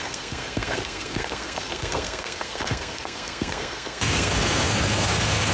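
Light rain with scattered drops ticking on leaves. About three and a half seconds in, this gives way abruptly to a much louder steady rush with a low hum underneath.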